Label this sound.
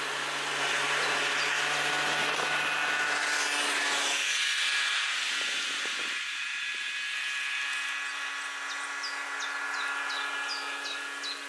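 vehicle engine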